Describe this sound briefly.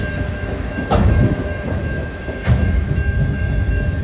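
Autorack freight cars rolling past: a continuous low rumble of wheels on rail with a steady high-pitched squeal over it, and three sharp metallic clanks along the way.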